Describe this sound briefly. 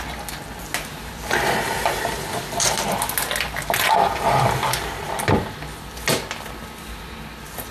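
Cooked lobster being broken apart by hand: scattered cracks, clicks and crunches of shell as the claws and legs are twisted off.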